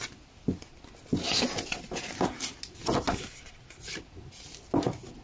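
Thick paper pages inside a vinyl LP package being turned and handled: a few short, faint rustles and light taps.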